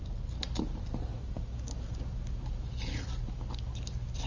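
Masking tape being pulled off the roll and wrapped around a DC connector taped to a wire-fishing snake: crinkly ticks, then two short ripping rasps, one about three seconds in and one near the end, over a steady low hum.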